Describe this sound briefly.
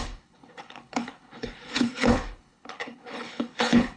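X-Acto hobby knife drawn repeatedly along marked lines to slice fin slots into a rocket body tube.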